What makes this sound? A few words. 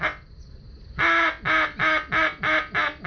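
duck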